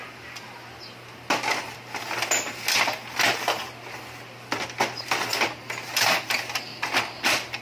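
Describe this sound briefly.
Hard plastic clicks, knocks and clatter from handling a Brother DCP-T700W inkjet printer: its output tray and paper cassette being lifted, slid and snapped into place, and its control-panel buttons pressed. The knocks come scattered.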